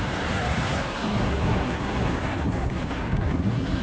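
Amtrak high-speed electric train passing close by at speed: a loud, steady rush of wheels on rail and rushing air that swells about a second in and holds until the train has nearly gone by.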